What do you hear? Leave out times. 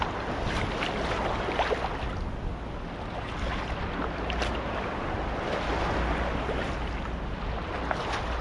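Double-bladed paddle strokes splashing and water lapping along the hull of a Stellar S18 G2 sea kayak, with wind rumbling on the microphone.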